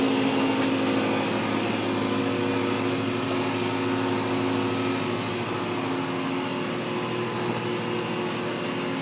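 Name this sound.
machine hum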